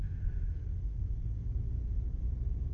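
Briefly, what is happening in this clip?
Steady low road and engine rumble heard inside the cabin of a moving Volkswagen Taigun GT SUV.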